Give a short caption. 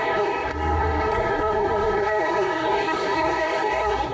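Norfolk Southern diesel freight locomotive's air horn sounding for a grade crossing: three long blasts.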